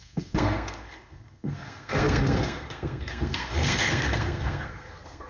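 Old wooden door being pushed open: a sharp knock about half a second in, then a longer scraping sound as the door swings, fading out near the end.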